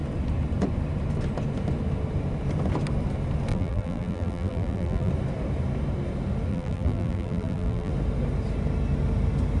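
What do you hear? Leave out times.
Steady low rumble of a coach bus's engine and tyres, heard from inside the passenger cabin while it drives along, with a faint droning tone and a few brief clicks or rattles.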